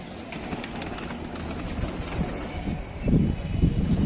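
Highflyer pigeons flapping their wings as they take off and fly about inside a netted rooftop loft. It is a rapid flutter of wingbeats, with a louder flurry about three seconds in.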